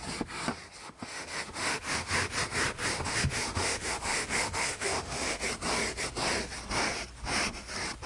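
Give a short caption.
Truck floor carpet being scrubbed by hand in rapid back-and-forth strokes.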